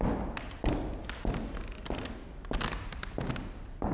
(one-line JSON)
{"title": "Art Galery Maribor - walking with technological ears close to the old parquet floor", "date": "2014-10-01 15:02:00", "latitude": "46.56", "longitude": "15.64", "altitude": "273", "timezone": "Europe/Ljubljana"}